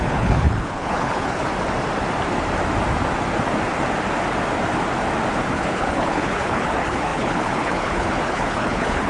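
Shallow stream rushing over a stony road crossing, a steady rush of water. A brief low rumble just under half a second in.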